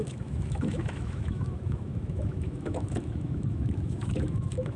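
Wind buffeting the microphone on a small boat at sea, a steady low rumble, with a few short knocks at about one, three and four seconds in.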